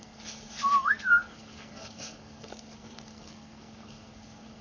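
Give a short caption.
Dog whimpering in its sleep.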